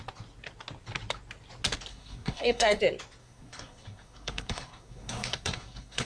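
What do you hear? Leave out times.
Typing on a computer keyboard: a run of irregular keystroke clicks as a line of code is typed.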